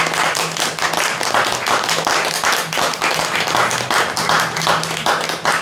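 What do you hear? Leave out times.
A small studio audience applauding, a dense steady patter of many hands clapping, over a faint low steady hum.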